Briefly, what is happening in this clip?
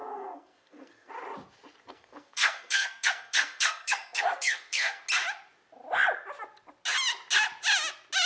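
Young Border Collie puppies crying.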